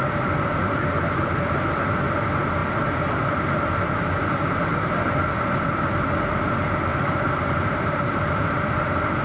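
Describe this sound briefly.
Steady cabin noise of a jet airliner in cruise: a constant rush of air and engine hum with two held tones, one low and one higher.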